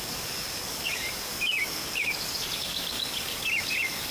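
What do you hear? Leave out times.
Many small birds chirping and twittering in scattered clusters over a steady background hiss, with a faint constant high-pitched tone underneath.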